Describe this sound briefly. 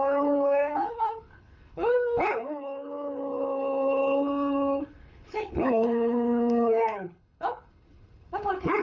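A husky-type dog howling in a high voice.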